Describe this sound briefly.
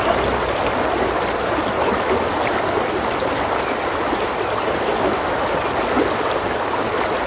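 Forest stream running: a steady rush of water, with a few brief louder flecks in it.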